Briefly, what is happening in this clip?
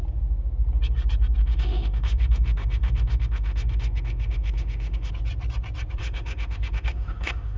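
A coin scratching the coating off a scratch-off lottery ticket in quick, rapid strokes.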